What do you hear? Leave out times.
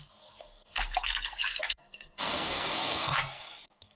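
Short noisy bursts of stirring and sloshing liquid.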